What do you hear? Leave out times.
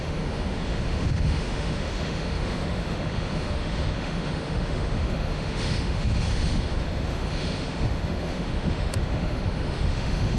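BNSF freight train of autorack cars rolling past on an elevated track.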